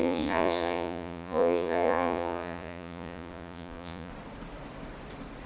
trainstation atmopheric+bitte nicht einsteigen 001
train station platform announcement: "Bitte nicht einsteigen"
rail, platform, railway, field-recording, train, automated, announcement, germany, station